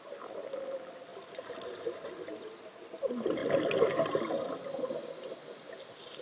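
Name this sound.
scuba bubbles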